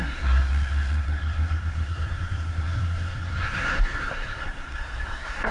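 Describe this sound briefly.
Low diesel engine rumble of a pilot boat holding alongside a ship, with a steady hum and the wash of sea and wind.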